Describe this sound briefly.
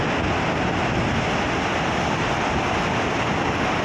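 Sea surf breaking and washing over a rocky shore, a steady rushing of water with some wind on the microphone.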